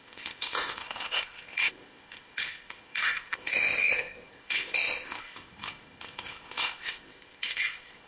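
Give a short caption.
Thin plastic candy-kit mould tray being flexed and peeled off set chocolate: about a dozen sharp, irregular plastic crackles and clicks, with light knocks on a ceramic plate.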